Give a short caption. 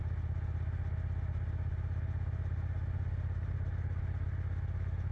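Triumph Bonneville T120's 1200 cc parallel-twin engine running steadily as the motorcycle cruises.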